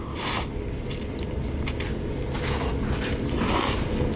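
A person slurping and chewing instant cup noodles eaten with chopsticks: a few short, soft slurps with chewing in between.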